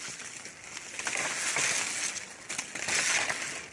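Dry bamboo leaves and stems rustling and crackling, with scattered small snaps and ticks.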